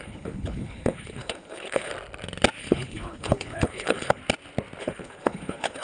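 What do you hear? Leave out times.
Paintball markers firing in an exchange of fire: sharp pops spread irregularly, often several in quick succession, with players shouting across the field.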